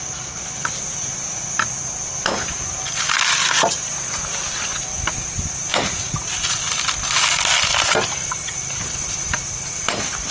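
Machete blade chopping into a coconut's fibrous husk: a few sharp single chops, and three longer rasping tears as husk sections are pried and ripped away from the nut.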